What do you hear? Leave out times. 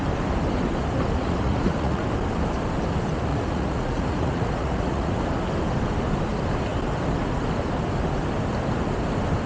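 Steady rush of a shallow rocky river running over rapids.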